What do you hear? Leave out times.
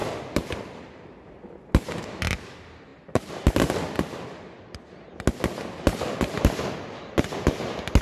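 Fireworks display.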